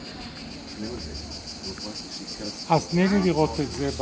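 A steady, high-pitched insect chorus pulsing quickly and evenly. People's voices come in about three seconds in.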